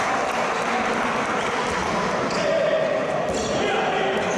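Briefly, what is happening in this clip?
Handball game in a large echoing sports hall: the ball bouncing on the court and voices calling out.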